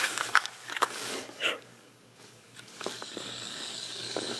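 Clattering and scraping of hand tools on a pool pump's strainer housing, with a few sharp clicks as the plastic strainer basket is lifted out. In the second half a faint steady high-pitched hiss sits over a low hum.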